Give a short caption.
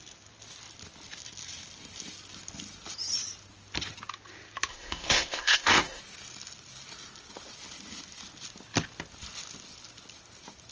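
Scissors snipping fabric and the fabric rustling as it is handled, with scattered small clicks.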